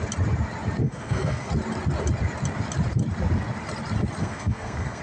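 Steady road and engine noise from a moving vehicle at speed, with wind rumbling irregularly on the microphone.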